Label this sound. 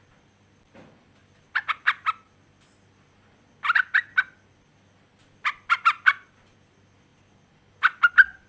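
bulbul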